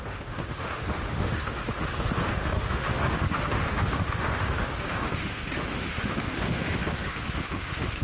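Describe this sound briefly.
Wind buffeting the microphone over the hiss of water rushing along the hulls of a Windrider 17 trimaran under sail.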